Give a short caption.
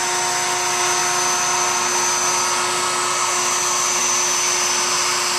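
CNC router's spindle motor running and cutting wood as it surfaces off the waste of a glued-in male inlay piece, together with dust-collection suction through the brush dust shoe. A steady whine over an even rush of air.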